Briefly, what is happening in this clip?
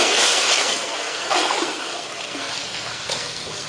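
A swimmer's strokes and kicks splashing in a pool lane.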